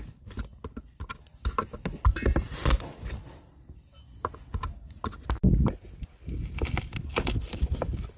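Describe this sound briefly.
Garlic cloves crushed with a cleaver on a wooden cutting board: a dozen or so irregular sharp knocks and cracks, some in quick pairs, with scraping and rustling between them.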